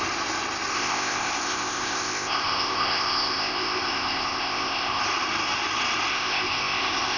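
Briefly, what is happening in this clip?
Eurocopter EC 135 helicopter's twin turbine engines and rotor running steadily on the ground: an even rushing noise with a steady turbine whine.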